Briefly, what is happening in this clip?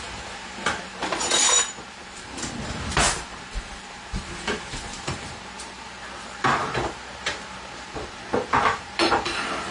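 Kitchen clatter of a knife and dishes.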